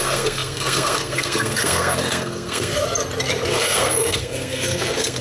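Repeated scraping strokes of a trowel working wet concrete along the footing of a hollow-block wall, roughly one rasping stroke a second.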